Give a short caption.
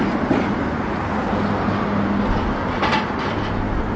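City street traffic: engines of passing cars and buses over a steady road noise.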